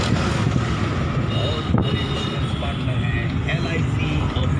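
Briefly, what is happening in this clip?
Road traffic and a moving vehicle's steady rumble.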